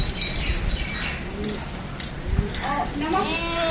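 A goat bleats once near the end, a long call with a slight arch in pitch. There are low bumps of handling noise near the start and in the middle.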